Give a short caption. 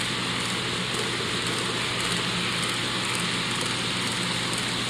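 HO scale model train running: the model diesels' electric motors and gears whirring and the wheels rolling over the rails in a steady rushing noise.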